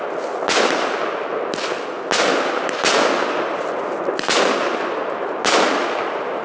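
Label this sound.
firework cake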